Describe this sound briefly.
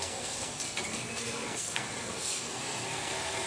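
Automatic pattern sewing machine stitching quilting lines: a steady machine whir with the needle's rapid running.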